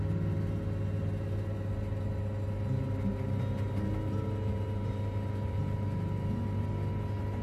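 Chamber vacuum sealer's pump motor running steadily with a low, even hum as it draws the air out of the sealed chamber.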